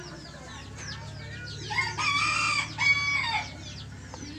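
A rooster crows once, about two seconds in, for about a second and a half, its call dropping in pitch at the end. Behind it are many faint, short, high falling chirps and a low steady hum.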